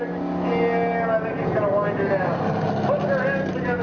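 NASCAR Canadian Tire Series stock car's V8 engine running at speed around an oval track, its note holding steady, with a voice talking over it.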